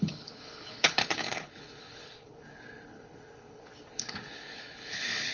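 A black plastic side-release buckle being unsnapped from a bracelet jig: a few sharp plastic clicks, the loudest a quick cluster about half a second in, followed by faint handling noise as the paracord bracelet is lifted off.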